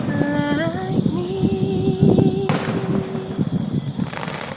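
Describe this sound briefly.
Aerial fireworks shells bursting.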